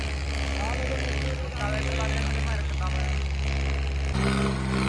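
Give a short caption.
New Holland tractor's diesel engine running at a steady speed while dragging a leveller over the dirt arena.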